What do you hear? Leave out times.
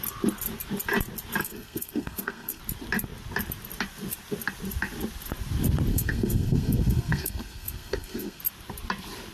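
A flat metal spatula stirring and mashing thick, crumbly rice-flour dough in an aluminium pot, with irregular clacks and scrapes against the metal sides.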